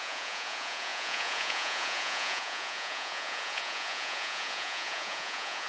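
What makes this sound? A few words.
running water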